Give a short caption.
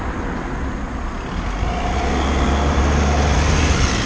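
A car overtaking from behind.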